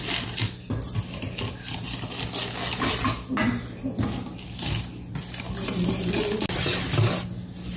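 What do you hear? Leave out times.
Wire whisk stirring runny chocolate cake batter in a stainless steel bowl.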